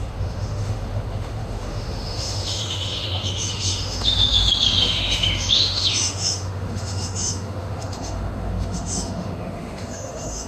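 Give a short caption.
Songbirds singing in short, repeated trilled phrases.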